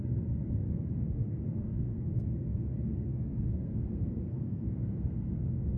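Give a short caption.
Steady cabin noise of an Airbus A330 airliner on its landing approach, heard at a window seat beside its Rolls-Royce engine: a loud, even rumble of engine and airflow.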